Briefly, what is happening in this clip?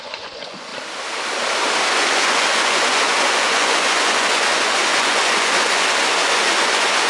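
A dense shoal of fish thrashing and splashing at the surface of shallow flowing water.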